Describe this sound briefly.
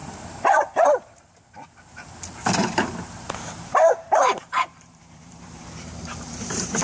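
A small terrier barking in short, sharp bursts in several clusters.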